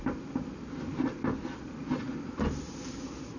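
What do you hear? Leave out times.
Gas soldering iron being handled against lead came strips on a wooden bench: a few light knocks of the iron against the lead.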